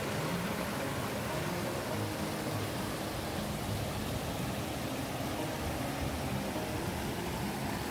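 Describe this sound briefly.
Mountain river rushing and splashing over boulders in small cascades, a steady, unbroken rush of water.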